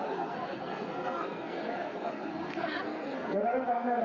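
Large crowd of spectators talking and calling out at once, many voices overlapping; louder shouts rise near the end.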